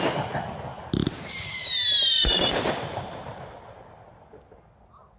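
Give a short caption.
Fireworks display.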